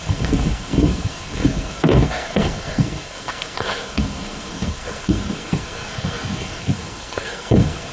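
Scattered soft knocks and handling noises from a hard-rubber hand roller being worked over a foam pad on a plastic kayak deck. The two loudest knocks come about two seconds in and near the end.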